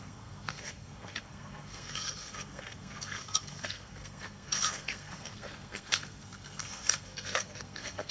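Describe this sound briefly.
Close-up chewing of a lettuce and chicken salad.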